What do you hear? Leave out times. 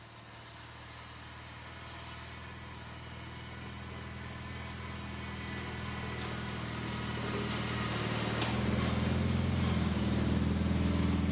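Gravely garden tractor's engine running as the tractor plows snow.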